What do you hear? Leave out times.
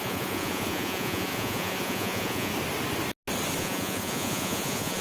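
Flood-swollen mountain waterfall and torrent: muddy water rushing over boulders in a steady, loud noise.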